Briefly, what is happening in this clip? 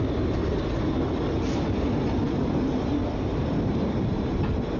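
Carriages of a 750 mm narrow-gauge steam train rolling along the rails, with a steady rumble and regular clicking.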